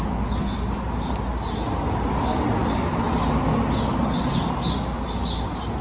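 Sparrows chirping: a string of short high chirps, about two or three a second, over a steady low background rumble.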